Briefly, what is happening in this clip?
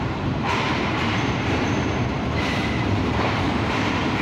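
Passenger train pulling into a station.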